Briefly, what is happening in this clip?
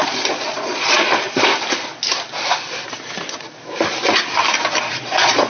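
Cardboard record mailer being opened and handled: irregular rustling, scraping and tapping of cardboard as the record package is slid out of the box.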